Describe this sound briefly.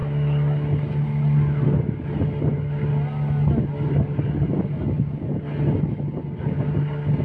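Boat engine running at a steady speed, a constant low hum, with water rushing and splashing along the hull.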